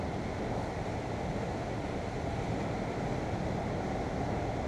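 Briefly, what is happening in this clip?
Sea waves washing against shore rocks, with wind on the microphone; a steady rush.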